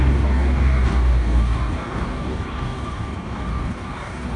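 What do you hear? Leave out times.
Diesel semi-truck pulling a loaded trailer past at close range.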